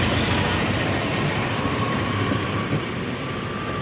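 Steady rumbling noise of vehicle traffic passing on the street, with no clear single event.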